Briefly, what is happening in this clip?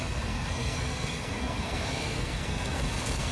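Freight train of coal cars rolling past close by: a steady rumble of steel wheels on the rail.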